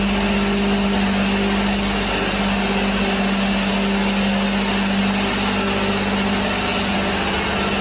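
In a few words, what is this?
truck engine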